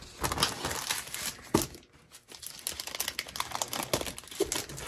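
Paper rustling and crinkling as sheets of a 6x6 designer paper pad are leafed through and one sheet is pulled out and laid down, in irregular bursts with a short pause about two seconds in.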